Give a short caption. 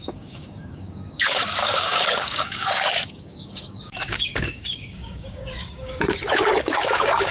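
A wooden stick stirring liquid in a plastic bucket.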